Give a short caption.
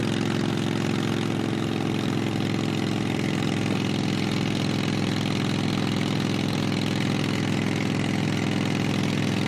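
Harley-Davidson Fat Boy's V-twin engine running at a steady cruise alongside the car.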